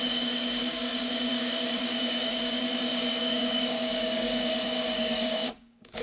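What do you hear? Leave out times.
Power drill boring pocket holes through a Kreg pocket-hole jig into a wooden board: a brief burst.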